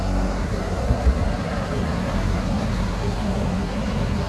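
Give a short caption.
Mobile crane's diesel engine running steadily as it hoists a manufactured-home section.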